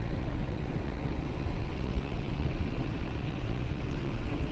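Double-decker buses' diesel engines running at a bus terminus, a steady low rumble with a faint hum, mixed with passing road traffic.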